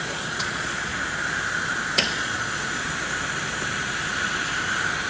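Siemens (Powers) pneumatic wall thermostat hissing steadily: compressed control air is escaping through a break in its brittle supply tubing. A single sharp click sounds about two seconds in.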